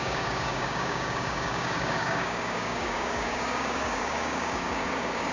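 Wood-Mizer LT40 Wide band sawmill's engine running steadily, its sound shifting slightly about two and a half seconds in.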